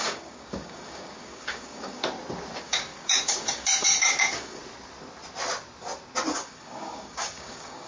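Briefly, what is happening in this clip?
Painting tools and paint tins being handled: scattered clicks and knocks.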